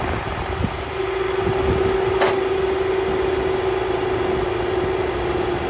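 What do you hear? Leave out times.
A vehicle engine idles steadily with a constant droning whine over a low hum.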